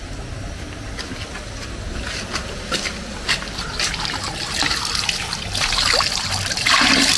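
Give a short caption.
Water sloshing and trickling.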